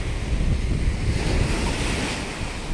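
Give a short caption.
Small waves breaking and washing up a sandy beach.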